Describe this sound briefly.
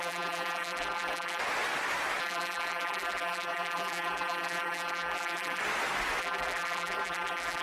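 Large concert-hall audience applauding steadily in a sustained ovation after an orchestral performance.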